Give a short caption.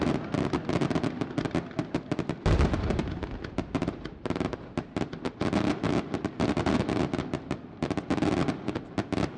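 Aerial fireworks shells bursting in a rapid, continuous barrage of overlapping bangs and crackle.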